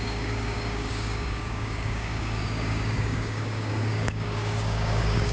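1993 Carrier TECH 2000 1.5-ton heat pump outdoor unit running steadily in heat mode: the Tecumseh AW reciprocating compressor's low hum under the steady air noise of the condenser fan. One sharp click about four seconds in, and the sound grows a little louder near the end.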